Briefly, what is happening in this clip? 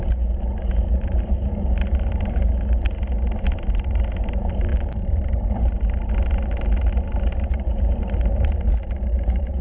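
Bicycle ride heard from a camera mounted on the handlebars: steady, heavy wind rumble on the microphone, with scattered clicks and rattles from the bike rolling over the boardwalk and trail.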